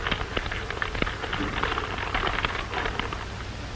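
Stiff paper rustling and crackling as a note is handled and unfolded, a quick run of small crackles over the steady low hum of an old film soundtrack.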